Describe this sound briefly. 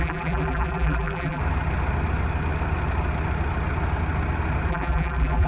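Backhoe loader's diesel engine idling steadily, with a few faint ticks over it.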